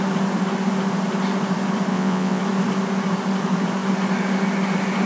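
Steady low hum with an even hiss behind it: room and microphone background noise, with no other event standing out.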